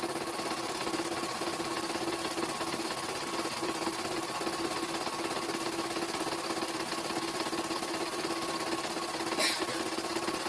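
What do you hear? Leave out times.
CNY E900 computerized embroidery machine stitching a test design: the needle mechanism runs steadily while the hoop carriage steps the fabric about.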